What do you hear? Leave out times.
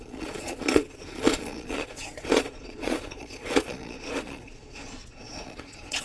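Humidifier frost being bitten and chewed close to the microphone: a dense, steady run of crisp crunches with a few louder bites scattered through.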